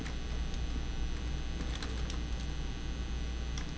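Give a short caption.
Typing on a computer keyboard: scattered keystrokes.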